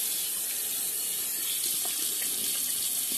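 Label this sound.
water tap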